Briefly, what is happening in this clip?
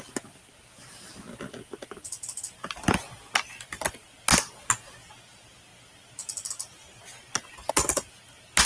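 Scattered computer keyboard and mouse clicks.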